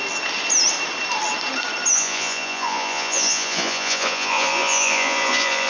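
Outdoor ambience with a bird repeatedly giving short dipping chirps, about one a second, over a steady high-pitched whine. A few short, flat lower whistles come in, the last held for over a second before the end.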